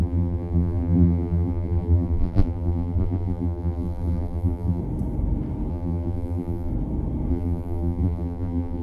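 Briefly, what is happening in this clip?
Steady low rumble inside the cabin of a car stopped at a light, its engine idling.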